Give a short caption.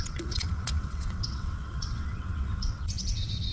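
Small birds chirping in short repeated calls.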